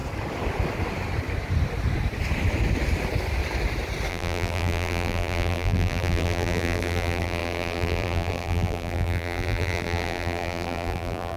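Small waves breaking and washing up a sandy beach, the hiss of the surf swelling and easing, with wind buffeting the microphone in a low, gusty rumble.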